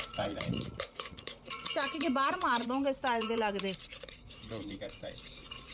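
Spoon clinking and scraping against a bowl as bhel puri is stirred and mixed, in quick irregular clicks. A brief high voice sounds in the middle.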